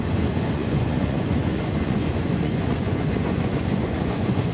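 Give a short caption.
Freight train of boxcars rolling past, wheels clacking over the rail joints, with a steady rumble and rattle of the cars. A locomotive horn sounds in long blasts: one ends just as the sound begins.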